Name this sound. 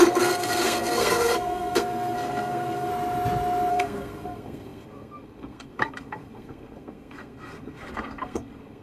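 wood lathe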